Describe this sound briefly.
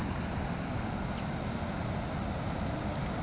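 Steady rush of water pouring through the open spillway gates of Kaw Dam into the tailwater, with wind on the microphone.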